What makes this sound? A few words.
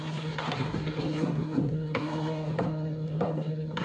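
stirring pan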